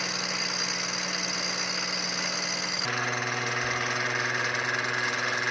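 Milling machine spindle running steadily while its cutter machines an aluminium block, a low hum under a high whine. About two and a half seconds in, the hum drops abruptly to a lower pitch.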